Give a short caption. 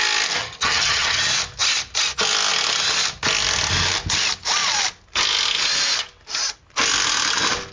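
Cordless impact tool hammering in repeated short bursts as it spins out the 15 mm bolts holding the two halves of an NP231 transfer case together.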